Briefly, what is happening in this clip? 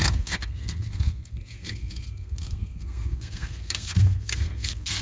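Rigid foam board being cut, a run of irregular rubbing and scraping strokes.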